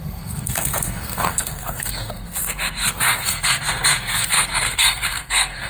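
Pug crying for a treat: a rapid, irregular run of short cries, several a second, starting about a second in.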